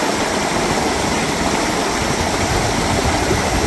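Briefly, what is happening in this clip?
Steady rush of a rocky forest stream flowing over stones.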